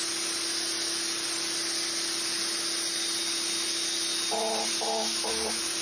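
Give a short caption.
Ryobi 1600 PSI electric pressure washer running, a steady motor hum under the hiss of its 40-degree fan spray hitting concrete.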